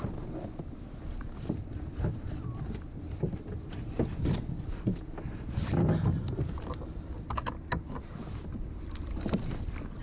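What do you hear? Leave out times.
Wind buffeting the microphone and water lapping against a plastic sit-on-top kayak's hull, with a few scattered knocks and clicks from the deck fittings.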